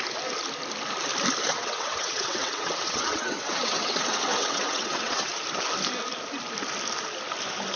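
Floodwater splashing and sloshing steadily around a person's legs as they wade through it.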